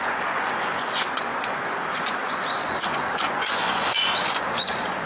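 Several sharp scrapes of a ferrocerium rod struck with its steel to throw sparks onto waxed fibre kindling, over a faint steady hiss. A few short bird chirps are heard now and then.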